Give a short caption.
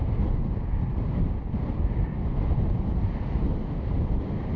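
Steady, loud wind rumble buffeting a helmet-mounted camera's microphone as a road bike rides at speed in a group.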